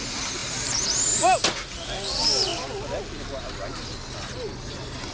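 Electric RC racing cars' motors whining, their high pitch rising and falling as the cars accelerate and slow around the track. Voices are scattered underneath, with one brief louder sound just before one and a half seconds in.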